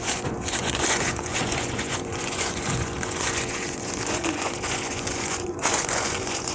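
Thin paper wrapper crinkling and rustling as it is folded by hand around a soft chicken shawarma roll, with a louder crinkle about five and a half seconds in.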